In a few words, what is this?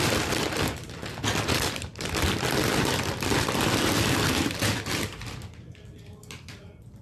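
plastic bag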